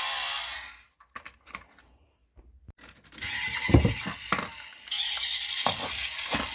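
Toy car's pull-back motor whirring as the car is dragged across a wooden floor, stopping about a second in. After a short silence come sharp plastic clicks and knocks as die-cast toy cars are handled and pressed, over a steady hiss.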